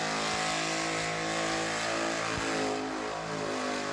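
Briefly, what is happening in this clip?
War Bird burnout car's engine held at high revs while the rear tyres spin and smoke, the pitch wavering up and down continually.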